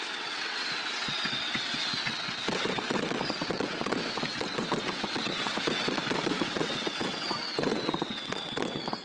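Fireworks display: a steady rush with high whistles that fall in pitch about once a second. From about two and a half seconds in comes a dense, rapid crackling of many small bangs.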